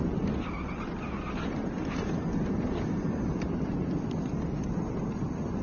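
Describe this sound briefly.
Steady rush of wind on the microphone and tyre noise from an electric bike being ridden, with several louder gusts in the first part.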